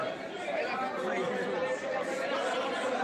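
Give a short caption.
Crowd chatter: many men's voices talking over one another at once in a packed billiard hall, steady and loud, with no single voice standing out.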